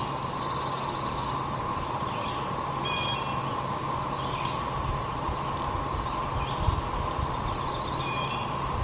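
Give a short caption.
Songbirds singing faintly, with short repeated phrases and fast high trills coming and going, over a steady low hum.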